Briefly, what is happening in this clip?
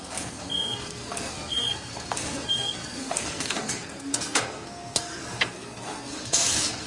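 Plastic T-shirt bag making machine running: a steady mechanical clatter with repeated sharp knocks as it cycles.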